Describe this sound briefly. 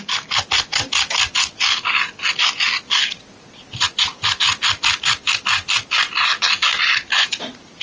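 A metal-tipped tool scraping pressed eyeshadow powder out of the pans of a plastic makeup palette.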